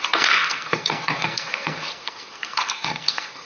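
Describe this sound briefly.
Batteries being taken out of the kit's packaging and set down on a wooden workbench: irregular small clicks, clinks and rustling.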